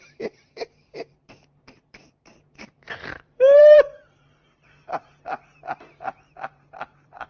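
A man laughing hard in quick, evenly spaced bursts of about three a second. About three and a half seconds in comes one loud, high-pitched squeal that rises and then falls. After a short break the laughing bursts start again and die away.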